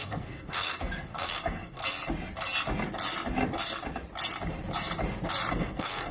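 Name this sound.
ratchet wrench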